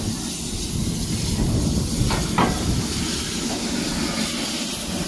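Steam hissing steadily from a standing Hawthorn Leslie-built steam tank locomotive, with a low rumble underneath.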